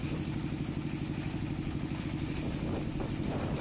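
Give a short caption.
Motorboat engine running steadily with a fast, even throb.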